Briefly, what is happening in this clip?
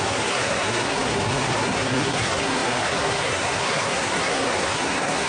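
Flash-flood torrent of muddy water rushing down a street, a steady loud rush of water with no let-up.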